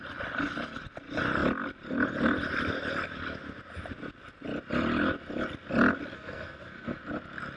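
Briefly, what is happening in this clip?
KTM off-road motorcycle engine revving up and down in uneven bursts, with scattered knocks.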